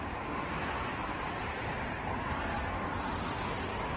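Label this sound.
outdoor ambience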